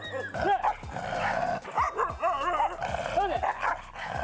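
Kombai dog barking repeatedly, two or three barks a second, in an aggressive display at another dog.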